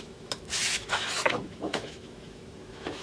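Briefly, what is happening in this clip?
Large sheets of 30×30 cm patterned paper being slid off a stack one after another, paper rubbing and rustling against paper in several separate strokes.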